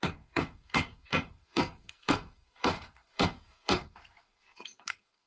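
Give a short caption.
A puukko knife being batoned through a log with a wooden stick to split firewood.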